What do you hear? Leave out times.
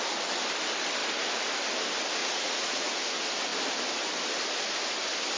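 Ocean surf breaking on a beach: a steady, even rush of waves.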